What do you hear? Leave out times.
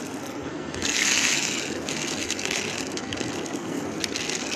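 Raw basmati rice being poured from its plastic bag into a stainless-steel bowl: the grains rush out in several spurts.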